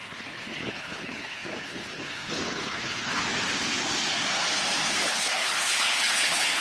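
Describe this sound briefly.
Boeing 737-800 jet engines roaring on the runway.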